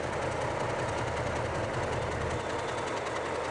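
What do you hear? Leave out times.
WDS6 diesel shunting locomotive's engine running close by, a loud steady low throb that starts abruptly.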